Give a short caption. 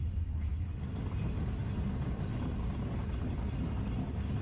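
Passenger train running on the line, heard from an open carriage window: a continuous rumble of the carriage on the rails with rushing air.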